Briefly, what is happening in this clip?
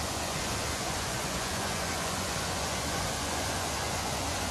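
Steady rushing and splashing of large ornamental fountain water.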